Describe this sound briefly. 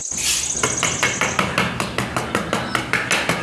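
Birds chirping and twittering.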